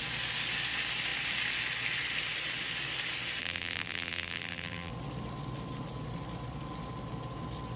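Meatballs frying in an enameled cast iron pan, sizzling loudly as marinara sauce is poured over them. The sizzle dies down to a softer hiss about four and a half seconds in, once the sauce covers the pan.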